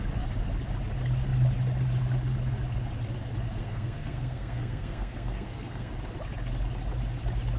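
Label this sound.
water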